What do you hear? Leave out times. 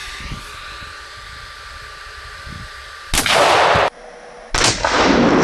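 Antique triple-barrelled percussion-cap pistol being fired.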